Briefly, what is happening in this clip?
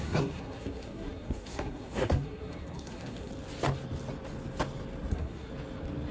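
Hands turning over and pressing out a large sheet of layered yeast dough on a wooden table: a scattered series of soft slaps and taps.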